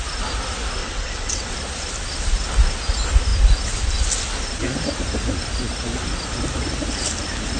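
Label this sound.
chicken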